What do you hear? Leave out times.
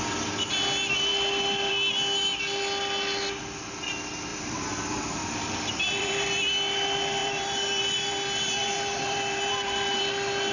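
CNC router spindle running steadily at a constant whine while its bit cuts MDF, with the rough hiss of the cut.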